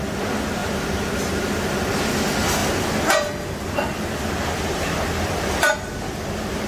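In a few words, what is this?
sledgehammer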